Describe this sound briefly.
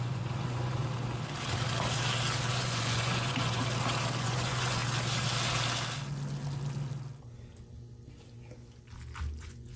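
Bean sprouts, chicken and green onion sizzling as they are stir-fried in a frying pan.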